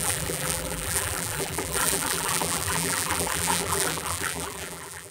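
Wooden spatula stirring thick banana paste in a non-stick kadhai with ghee, faint scraping and squelching with a light sizzle; it fades away near the end.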